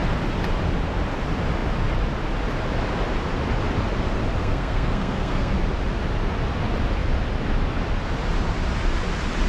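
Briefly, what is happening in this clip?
Steady roar of a large waterfall, an even rush of falling water, with wind buffeting the microphone.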